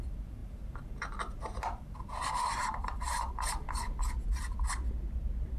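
Threaded parts of an adapted projector lens being screwed together by hand. A sharp click about one and a half seconds in is followed by a run of short rasping strokes, about four a second, as the threads are turned.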